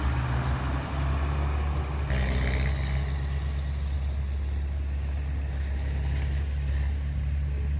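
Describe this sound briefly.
Heavy diesel engines of a dump truck and a small crawler bulldozer running steadily at low speed, a continuous low drone with a few scattered clanks and knocks.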